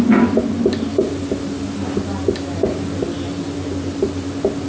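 Marker pen writing on a whiteboard: a string of short, irregular taps and scratches as bond lines and symbols are drawn, over a faint steady hum.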